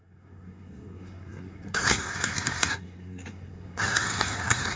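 Stick (arc) welding on steel: two bursts of crackling, sizzling arc, each about a second long, the first about two seconds in and the second about four seconds in, over a low steady hum.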